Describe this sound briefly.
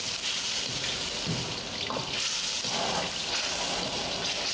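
Steady hiss of tom yam broth with sliced beef, onions and mushrooms boiling hard in a wok, with a wok ladle stirring it.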